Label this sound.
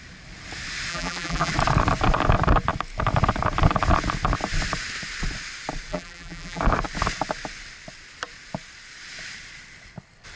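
wind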